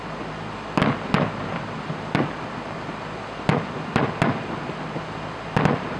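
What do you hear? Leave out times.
Aerial firework shells bursting in a display.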